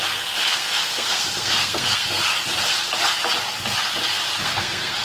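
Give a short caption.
Chopped tomato and onion sizzling in oil in a clay pot, stirred and scraped with a wooden spatula in quick repeated strokes over a steady frying hiss.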